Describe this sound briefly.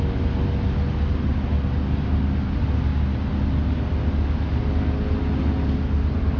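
Distant drone of a fast passenger ship's engines as it throttles up.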